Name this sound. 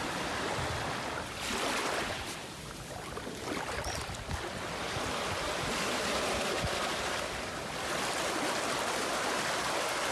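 ocean waves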